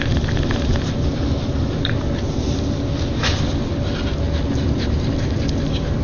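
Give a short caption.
A stir stick clicking and scraping against a small plastic cup while mixing epoxy.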